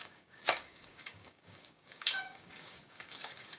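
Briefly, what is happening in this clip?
Hands handling and opening a small plastic toy package: irregular crinkles and clicks, with about half a dozen sharper snaps scattered through.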